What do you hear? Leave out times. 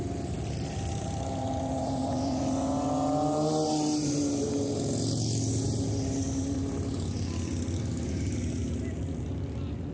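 Motorcycles riding past in a procession, their engines giving a steady rumble.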